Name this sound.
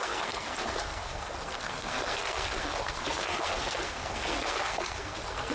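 water lapping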